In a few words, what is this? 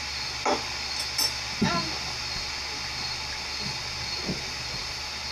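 hiss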